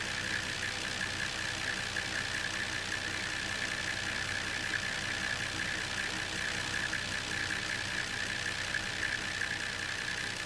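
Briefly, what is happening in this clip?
Nissan Y60 Safari's TD42T turbo diesel, a 4.2-litre straight-six, idling steadily with the hood open, warming up after a cold start in sub-zero temperatures. A steady high-pitched whine sits over the diesel idle.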